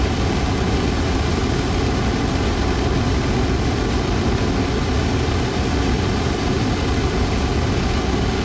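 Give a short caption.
Blower-powered furnace burner firing a long open flame: a loud, steady rushing roar of blower air and combustion that does not let up.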